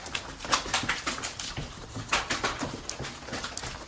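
Footsteps walking along a hard corridor floor, an uneven series of sharp steps, two or three a second.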